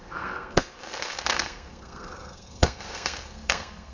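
Roman candle fireworks going off: three sharp bangs, about a second in, near three seconds and just after, with fizzing and crackling between them.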